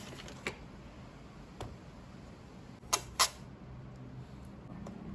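A few short, light clicks and knocks, the loudest two close together about three seconds in, with a low hum coming up near the end.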